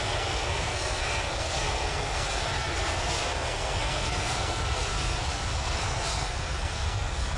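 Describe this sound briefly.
Rolls-Royce Trent 700 turbofans of an Airbus A330-200 freighter at takeoff thrust during the takeoff roll.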